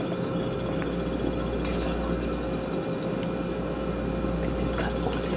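Steady low room hum with a faint steady tone, and a light click near the end; the oil being poured makes no clear sound.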